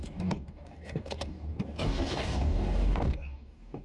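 Inside a minivan's cabin: scattered clicks and knocks of people moving about in the seats, over the vehicle's low rumble. About two seconds in comes a longer rushing noise with a deeper rumble, ending in a heavy knock just after three seconds.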